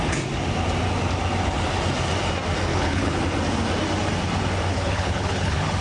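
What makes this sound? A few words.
heavy machinery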